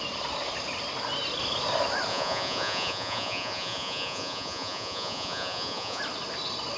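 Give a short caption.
Outdoor nature ambience.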